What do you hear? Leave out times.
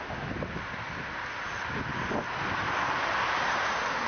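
City street traffic: a steady rush of tyres and engines from passing cars.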